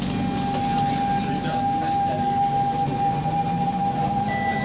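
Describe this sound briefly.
Metro train running, heard from inside the carriage at the doors.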